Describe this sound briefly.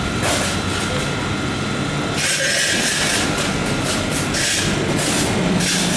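Steady background din with several short bursts of hiss and a faint steady high tone running through it.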